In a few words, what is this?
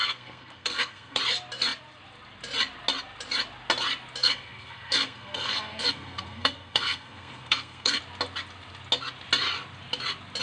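spatula and wok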